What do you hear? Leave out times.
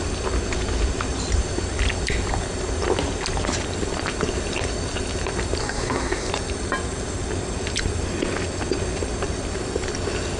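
Close-miked chewing and eating of shabu-shabu: wet mouth sounds with many scattered sharp clicks, some from metal tongs and chopsticks against the hot pot, over a steady low hum.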